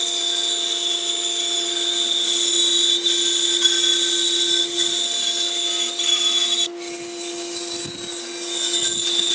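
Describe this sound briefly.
A bandsaw cutting a thick reclaimed-hardwood table leg to its curved shape: a steady hum with a high whine over the hiss of the blade in the wood.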